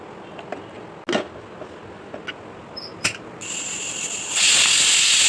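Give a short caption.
Clinks and knocks of marinated chicken and a plate against an aluminium TTK Prestige Popular pressure cooker.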